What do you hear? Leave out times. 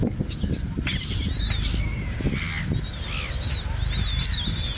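A flock of black-headed gulls calling, many short harsh arching cries overlapping throughout, over a steady low rumble.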